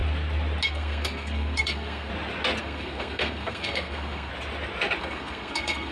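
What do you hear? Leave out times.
Close-up eating by hand from a ceramic plate: scattered sharp clicks and clinks of chewing, lip smacking and fingers touching the plate.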